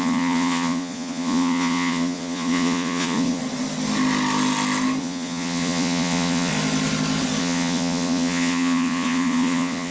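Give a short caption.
Scroll saw running with a steady hum, its blade cutting a curved line through a board of mulberry wood.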